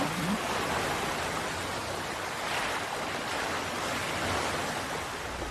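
Sea water washing over shallows: a steady, even rush of waves, swelling slightly about halfway through.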